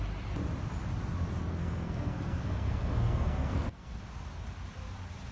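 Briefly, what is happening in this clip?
City street traffic noise: passing cars with a low rumble.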